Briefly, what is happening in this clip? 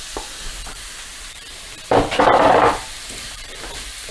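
Diced carrots sizzling in hot oil in a pan, with a wooden spatula clicking and scraping as they are pushed off a bowl and stirred.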